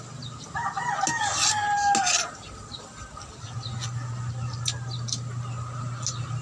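A rooster crowing once, starting about a second in and lasting under two seconds, held and then falling in pitch at the end. A few sharp clicks sound around it.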